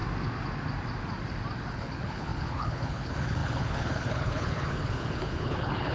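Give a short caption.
Steady low rumble of background noise, with a steady high-pitched drone above it.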